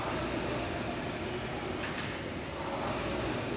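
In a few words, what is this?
rowing machine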